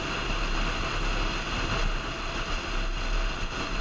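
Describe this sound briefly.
Wind buffeting the microphone on a moving motorbike, a steady, loud rush with a constant engine hum underneath.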